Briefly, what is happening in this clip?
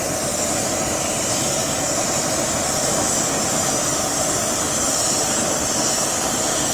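Marinated steaks sizzling on a ridged cast-iron grill pan over a gas burner, a steady loud hiss with the burner's rushing roar underneath.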